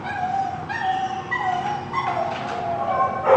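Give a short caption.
Small dogs at play, one giving a string of high, wavering whines and yips.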